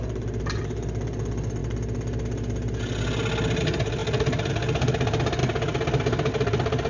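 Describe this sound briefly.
Scroll saw running, its fine reciprocating blade cutting through a dark hardwood board.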